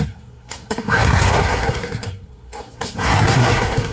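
Honda EU1000i inverter generator being pull-started without the choke: two pulls on the recoil starter, each a whirring crank of a little over a second, with the engine not yet catching.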